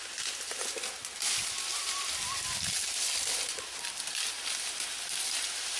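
Dry sugarcane leaves and trash crackling and rustling in scattered sharp clicks as a man steps through them and pushes cane stalks aside, over a steady hiss.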